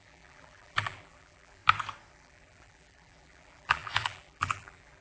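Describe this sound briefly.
Computer keyboard typing in short, irregular bursts.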